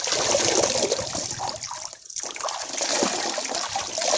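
Water trickling and dripping off a wet ginger clump into a tub of muddy water as it is washed by hand, with a brief lull about halfway through.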